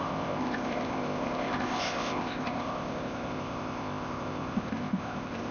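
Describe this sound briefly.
Red Rock mini towable backhoe's small engine running steadily under load, driving the hydraulics while the bucket digs through mud and rocks.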